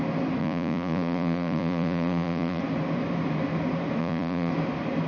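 Two-stage propane furnace running steadily in high stage: an even rushing noise with a low steady hum.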